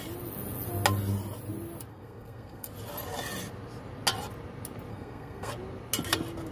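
Metal spoon stirring thick pav bhaji in a metal pot, scraping through the vegetable mash with several sharp clinks against the pot's side.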